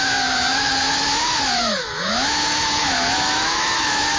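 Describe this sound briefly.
FPV quadcopter's brushless motors and propellers buzzing loudly, heard close up from the onboard camera.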